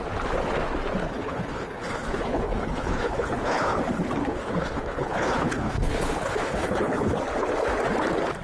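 Small waves lapping against shoreline rocks under a steady hiss, with a single soft knock about five and a half seconds in; the hiss drops away near the end.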